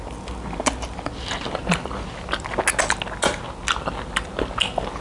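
Close-miked chewing and mouth smacking while eating fufu and meat in native soup by hand: scattered soft wet smacks and clicks, the loudest about three seconds in.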